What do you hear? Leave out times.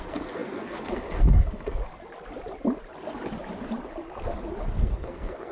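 Fast-flowing river water rushing steadily, broken by a few dull low thumps in the first two-thirds.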